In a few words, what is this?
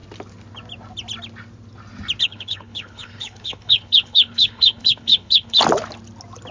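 duckling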